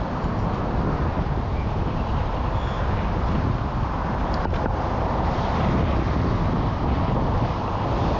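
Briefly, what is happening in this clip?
Strong wind blowing across the microphone of a camera on a moving bicycle: a steady, loud deep rushing, mixed with road traffic.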